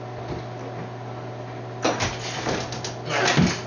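A steady low electrical hum with hiss. From about two seconds in come a series of knocks, bumps and rustles, with a louder thump near the end, like something being handled or a door or cupboard being worked close to the microphone.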